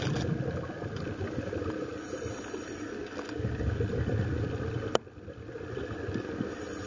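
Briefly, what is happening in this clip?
Scuba diver breathing through a regulator underwater.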